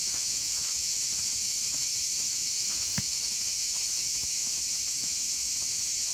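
Cicadas buzzing in a steady, high-pitched chorus from the trees, with faint scattered footsteps on gravel underneath.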